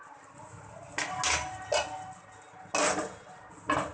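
Cookware clatter: about five sharp knocks and clinks, the loudest about two and a half seconds in, as a glass lid is put onto a frying pan of cooking noodles.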